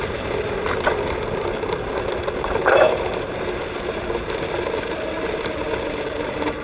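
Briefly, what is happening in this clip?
A mountain bike rolling along brick paving: a steady tyre hum that slides up and down in pitch as the speed changes, with scattered clicks and rattles from the bike.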